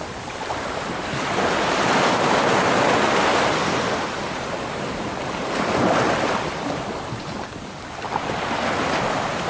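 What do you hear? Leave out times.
Ocean surf.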